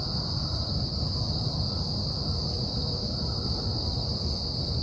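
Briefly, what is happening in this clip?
Industrial production noise: a steady low rumble with a constant high-pitched hiss above it and a few faint, brief tones.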